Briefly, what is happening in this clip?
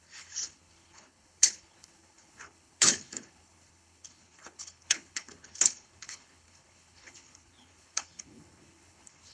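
Plastic trim tools prying the chrome trim cover off a 2016 Ford Explorer's factory roof rack: a series of sharp clicks and snaps as the retaining clips pop loose, with scraping and rubbing of the trim in between.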